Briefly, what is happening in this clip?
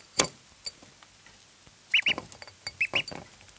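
Ducklings peeping in short high calls, often two or three in quick succession, while they peck crumbled food from a ceramic plate, their bills clicking and tapping against the plate.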